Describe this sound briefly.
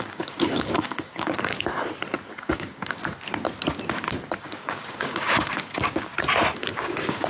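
Close-miked chewing with many crisp crunches and crackles, a person eating crunchy chocolate snacks and chocolate pudding, with the occasional scrape of a plastic fork scooping pudding from its plastic cup.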